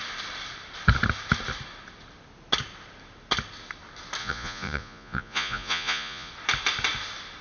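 Irregular sharp clicks and knocks, about a dozen, from airsoft play in a warehouse arena, over a rustling hiss. The loudest knock comes about a second in, and a cluster of them comes near the end.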